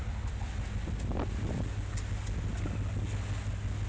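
Heavy wind buffeting the microphone on an open ship's deck, with a steady low rumble from the ship underneath.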